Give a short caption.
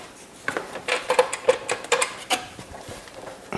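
Small hard clicks and clatter of hand assembly: a hand screwdriver turning small screws into a Tamiya Bruiser's plastic body, with metal tools and parts being picked up and set down.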